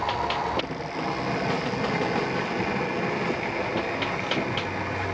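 Rivarossi O-gauge Rogers 4-6-0 model steam locomotive running along two-rail track: a steady motor whir with a few light clicks from the wheels on the rails.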